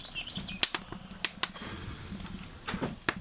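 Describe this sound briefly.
Firewood fire burning in an outdoor firebox, crackling with sharp scattered pops over a low fluttering rumble.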